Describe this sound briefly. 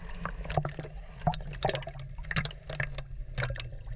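Sea waves washing and surging on a beach.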